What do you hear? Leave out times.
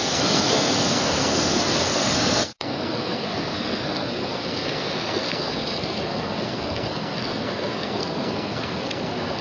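River rapids rushing steadily over rocks.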